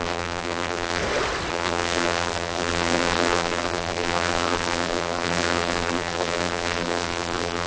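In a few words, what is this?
stream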